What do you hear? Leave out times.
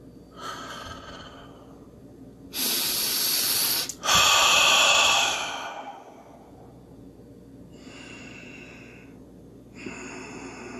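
A person breathing deeply and audibly close to the microphone: five long, airy breaths in and out.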